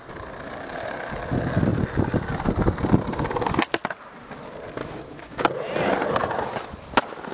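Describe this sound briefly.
Skateboard wheels rolling over paving and road, the rumble swelling and fading as the board passes. Several sharp clacks of the board striking the ground break through it.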